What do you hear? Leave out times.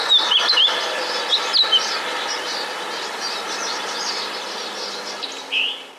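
House finch singing: four long, rapid warbling phrases of jumbled notes, some sweeping up high.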